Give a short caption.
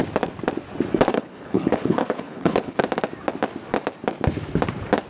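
Professional aerial fireworks bursting in quick, irregular succession.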